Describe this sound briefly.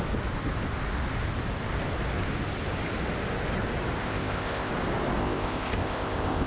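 North Sea surf washing over a sandy beach, with wind rumbling on the microphone.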